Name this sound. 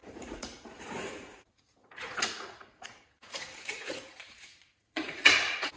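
cardboard box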